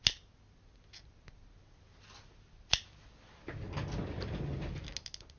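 Two sharp finger snaps close to the microphone, about half a second in and again about two and a half seconds later. From about three and a half seconds in, a close rustle of hands and clothing moving right by the microphone, with a quick run of small clicks near the end.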